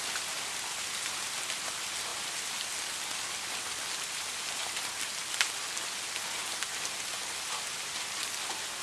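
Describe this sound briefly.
Steady rain on a tin roof.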